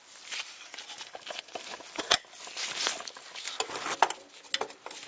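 Irregular rustling, scraping and light clicks of hands working at a truck's spin-on oil filter, which is stuck too tight to turn by hand, with one sharper click about two seconds in.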